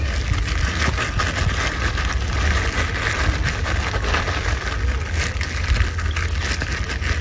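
Plastic snack wrapper crinkling in a macaque's hands: a run of small, irregular crackles.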